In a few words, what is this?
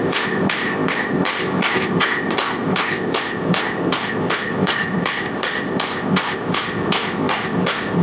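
hammer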